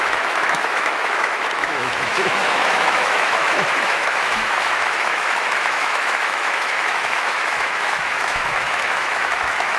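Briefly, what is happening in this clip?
Large audience applauding: the clapping starts suddenly just after a spoken "thank you" and continues steadily and loudly.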